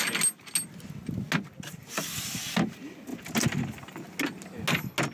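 Cabin door of a small fiberglass cruiser being unlatched and opened: a run of sharp knocks and clicks from the latch and door, with a brief scraping rasp about two seconds in.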